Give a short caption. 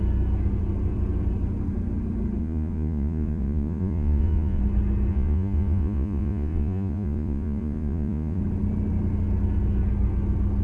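Car engine idling, heard from inside the stationary car's cabin.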